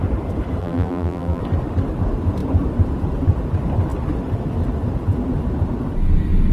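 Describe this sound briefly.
Car cabin noise while driving.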